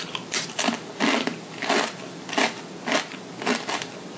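A Doritos tortilla chip being bitten and chewed, a crisp crunch about twice a second.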